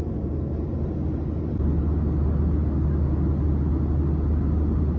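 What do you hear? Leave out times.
Steady low rumble of a jet airliner cabin in flight, engine and airflow noise heard from a window seat.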